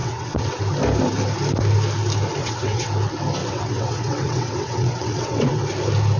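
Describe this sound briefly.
A wooden spatula stirring and scraping a thick coconut and milk-powder mixture in a nonstick pan, with faint sizzling and a few sharp taps of the spatula against the pan.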